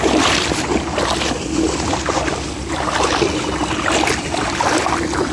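Water splashing and sloshing irregularly around a small boat moving across a pond, over a steady low rumble.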